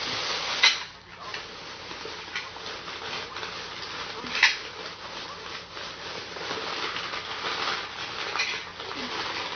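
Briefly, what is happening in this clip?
Plastic shopping bag and plastic wrapping rustling and crinkling steadily as items are handled and unwrapped.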